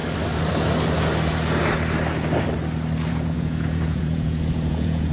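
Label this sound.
ocean waves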